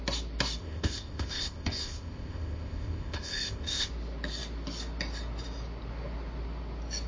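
Kitchen knife working chopped onion and epazote on a cutting board: short, irregular chopping and scraping strokes, bunched into a quick run a little past the middle and two more near the end.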